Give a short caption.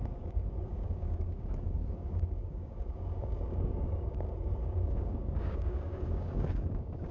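Wind buffeting the microphone of a bike-mounted camera on a fast road-bike descent.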